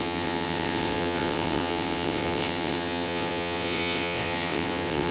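Steady rolling rumble of electric skateboard wheels on asphalt during a ride.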